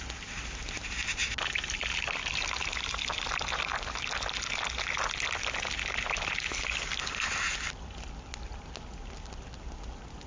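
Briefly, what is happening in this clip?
Shallow stream running and trickling over stones.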